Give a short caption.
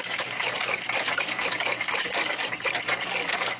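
Clock ticking in a rapid, even rhythm, over a faint steady low hum.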